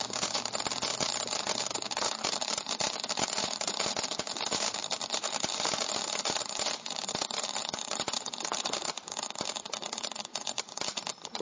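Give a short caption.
Ground firework fountain burning, a loud steady rushing hiss of sparks.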